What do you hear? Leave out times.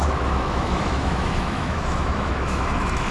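Heavy truck's diesel engine heard from inside the cab, running with a steady deep rumble as the truck creeps along at low speed while parking.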